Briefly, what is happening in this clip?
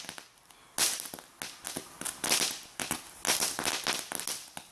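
Ground fountain firework crackling.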